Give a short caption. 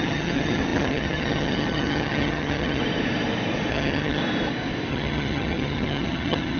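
Clicks, clanks and knocks of camp-kitchen gear being handled: a slide-out fridge tray, latches and the metal parts of a camp stove.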